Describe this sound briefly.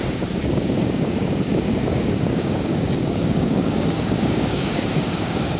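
Waves breaking and washing over the shallows in a steady hiss that swells and eases. Wind rumbles on the microphone underneath.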